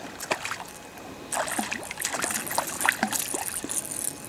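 Hooked perch thrashing and splashing at the water's surface as it is reeled in. The irregular splashes get louder about one and a half seconds in.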